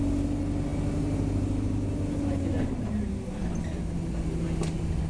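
Bus engine and drivetrain heard from inside the passenger cabin while driving, a steady droning note that drops to a lower pitch about three seconds in. A sharp click near the end.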